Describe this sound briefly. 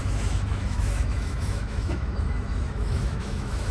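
Cloth-wrapped sponge pad rubbing oil stain into the bare face of a Japanese elm slab, a continuous scratchy wiping friction of cloth on wood.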